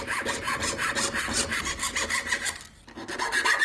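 A jeweller's saw with a very fine blade cutting thin silver sheet in rapid, even strokes. The sawing stops about three-quarters of the way through, followed by a few short sharp sounds near the end.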